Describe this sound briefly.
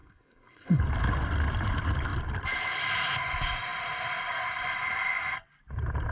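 Scuba diver breathing through a regulator underwater: a low bubbling rumble on each exhale alternates with a hissing inhale, with short pauses between breaths, about three breath cycles.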